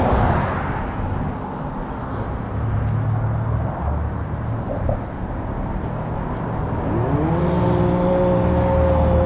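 Road traffic alongside: a car goes by at the start, then about seven seconds in a vehicle's engine whine rises in pitch and holds steady.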